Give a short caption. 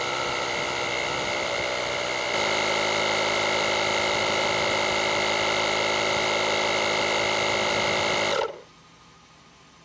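Coido 12-volt portable air compressor running steadily while inflating a car tyre, its pressure climbing from about 21 to 41 psi.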